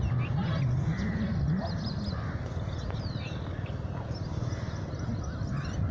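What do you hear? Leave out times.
Many birds chirping and calling in short, scattered notes throughout, over a steady low rumble.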